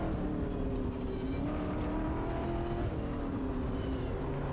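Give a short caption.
Ford SN95 Mustang's engine on an autocross run, heard from inside the car, revving up hard and dropping back again and again as the car accelerates, lifts and brakes through the course.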